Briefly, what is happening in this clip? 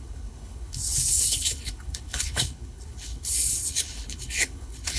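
Oracle cards being slid across a cloth mat and gathered up by hand: three soft sliding rubs, with a few light taps of card between them.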